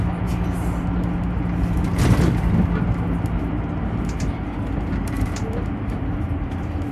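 Road noise and a low engine drone inside a moving motorhome, with light clicks and rattles from the cabin fittings and one louder knock about two seconds in.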